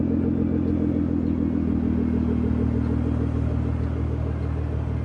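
Nissan GT-R Nismo's twin-turbo VR38DETT V6 idling steadily through a new full titanium exhaust, with the secondary catalytic converters removed but the stock cats still in place, so it is not very loud. The level eases off slightly toward the end.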